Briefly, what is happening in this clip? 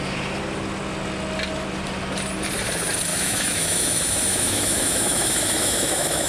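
Diesel engine of a knuckleboom log loader running steadily at working speed while its hydraulics work the boom and grapple.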